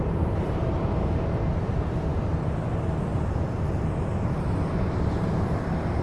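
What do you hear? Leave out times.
Steady airport apron noise from running aircraft and ground equipment.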